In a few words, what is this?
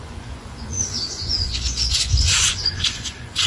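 plastic parts handling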